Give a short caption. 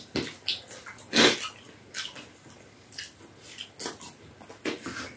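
Close-up eating sounds: irregular wet chewing and lip smacking, with fingers squishing rice and dal on steel plates.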